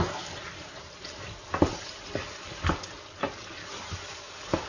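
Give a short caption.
Wooden spoon stirring a thick ground-meat sauce in a nonstick pot, knocking and scraping against the pot many times at an uneven pace, over the sizzle of the simmering sauce.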